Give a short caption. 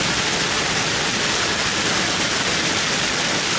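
Steady rain falling, an even hiss.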